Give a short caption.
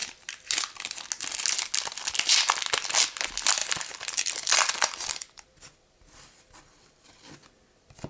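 Foil wrapper of a trading-card pack being torn open and crinkled, with bursts of paper-card rustling between.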